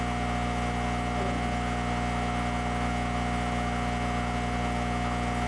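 Steady electrical mains hum: a low drone with a few higher steady tones over faint hiss.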